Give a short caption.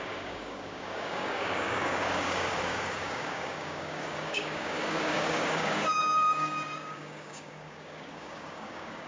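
Heavy diesel trucks and cars passing one after another on a highway climb, their engines swelling and fading as each goes by, with one engine labouring under load. Short horn beeps sound now and then.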